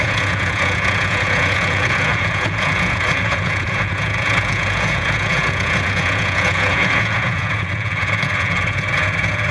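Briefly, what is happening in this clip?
Racing lawn mower engine running hard and steady at full throttle, loud and close, mixed with rushing noise from the mower crossing rough grass.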